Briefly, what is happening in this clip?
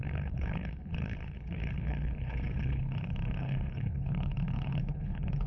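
Engine of the camera-carrying vehicle running steadily at low town speed, heard up close.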